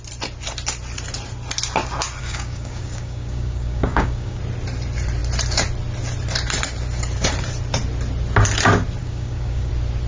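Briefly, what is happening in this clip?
Plastic shrink wrap being picked at, torn and peeled off a Fash'ems blind capsule, crinkling irregularly, with sharp clicks and taps of the plastic capsule in the hands.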